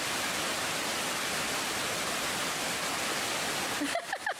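Steady rushing of a small creek waterfall pouring over rocks into a pool. About four seconds in, the rushing drops out and a voice breaks in.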